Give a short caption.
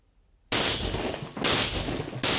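5.45 mm AK-205 short-barrelled rifle firing 7N6 rounds through a BRT gas-relief muzzle can: a string of loud shots, each ringing on in the enclosed room.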